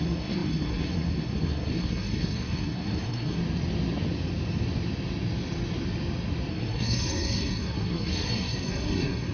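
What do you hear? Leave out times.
Freight train of covered hopper cars rolling past at close range: a steady rumble and rattle of steel wheels on the rails.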